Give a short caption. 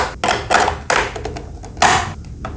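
Hard plastic housing of a small desktop aquarium clicking and knocking as it is handled, turned over and set down.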